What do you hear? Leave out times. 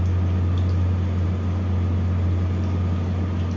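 Hot oil sizzling steadily in a steel kadhai as pieces of methi mathri dough deep-fry, with a few small crackles, over a steady low hum.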